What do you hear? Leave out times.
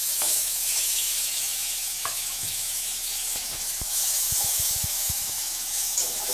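Chopped tomatoes sizzling in hot oil with frying onions in a metal kadai, stirred by a metal spoon that scrapes and clicks against the pan.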